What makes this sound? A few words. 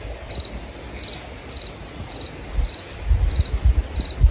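cricket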